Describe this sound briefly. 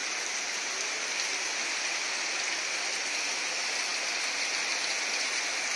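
Heavy rain falling steadily, a dense even hiss of drops.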